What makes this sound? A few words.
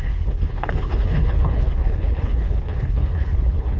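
train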